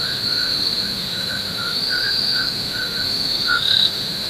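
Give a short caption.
Night-time ambience of crickets trilling steadily at a high pitch.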